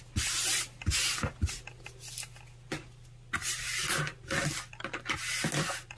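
Hands moving craft tools and materials about on a cutting mat: a run of brief rustles and scrapes with a few light knocks.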